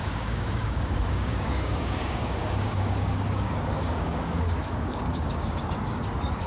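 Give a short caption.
Road traffic.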